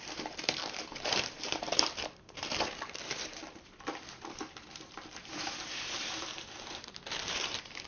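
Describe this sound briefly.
Plastic packaging sleeve crinkling and rustling in irregular bursts as it is pulled off a rolled canvas.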